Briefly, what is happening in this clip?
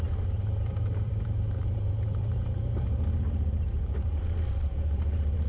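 Side-by-side off-road vehicle's engine running loud and close while driving over rough ground.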